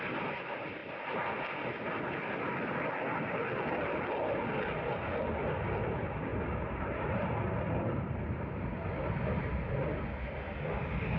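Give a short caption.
Airshow aircraft flying over.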